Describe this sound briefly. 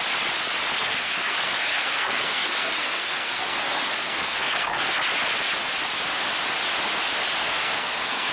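A long string of red firecrackers going off.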